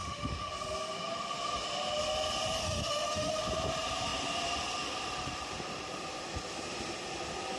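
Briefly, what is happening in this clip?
JR Kyushu 813 series electric train accelerating away from a station platform. Its traction motors give a whine that rises slowly in pitch as it picks up speed, with a few low knocks from the wheels on the track.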